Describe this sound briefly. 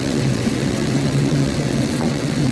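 A steady machine hum.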